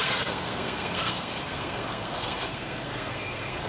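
Dekton DK-CWR2300FB 2300 W electric pressure washer running, its water jet hissing steadily as it sprays a motorcycle, with the pump motor humming low underneath.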